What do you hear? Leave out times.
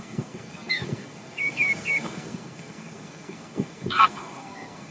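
Wild geese honking, with scattered single calls throughout.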